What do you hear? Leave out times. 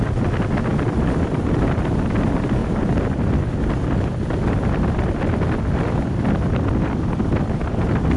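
Wind buffeting the microphone of a camera riding on a moving pickup truck, a steady low rumble mixed with road and engine noise from the truck.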